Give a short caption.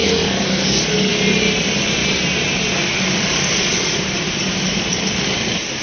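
Road traffic with a motorcycle engine running past, a steady hum that slowly fades.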